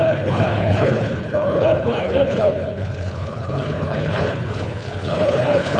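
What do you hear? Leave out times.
Demolition derby car engines revving up and down hard as the cars maneuver and hit each other.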